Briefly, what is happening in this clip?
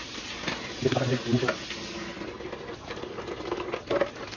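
Kitchen tap running into a stainless steel sink while hands rinse things under the stream, with scattered light clinks and knocks of handling.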